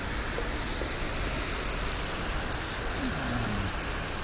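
Light, high clicks come in a quick run about a second in, then scatter, along with rustling as fishing gear is handled, over steady outdoor background noise.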